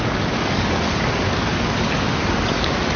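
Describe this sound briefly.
Steady rain falling: an even, dense hiss with a few louder single drops ticking now and then.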